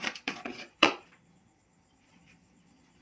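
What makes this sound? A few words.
rooster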